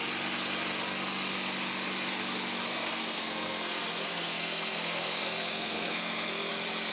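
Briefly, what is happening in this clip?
Scania truck's tuned diesel engine running flat out under heavy load as it drags a truck-pulling sled, a loud steady high-revving drone.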